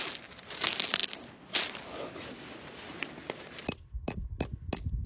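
Tent pitching: fabric rustling and crinkling, then a quick run of about ten sharp knocks a little over three and a half seconds in.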